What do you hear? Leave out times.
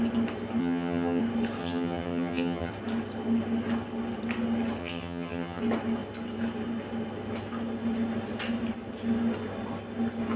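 Mukbang-style eating: metal chopsticks clicking and scraping against a ceramic bowl, with mouth sounds of chewing a saucy carrot and salmon salad.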